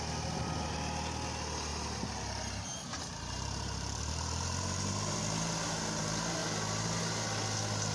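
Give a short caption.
Farm tractor's diesel engine working a front loader through sand, its revs rising and falling again and again as the bucket pushes and lifts. A wavering whine runs above the engine.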